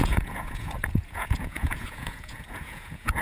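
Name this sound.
boat hull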